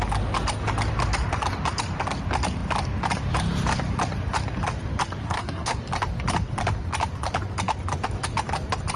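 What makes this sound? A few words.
horse hooves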